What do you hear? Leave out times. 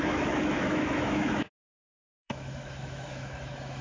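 Case International 2022 cotton picker running while harvesting: a steady diesel engine drone with a constant low hum.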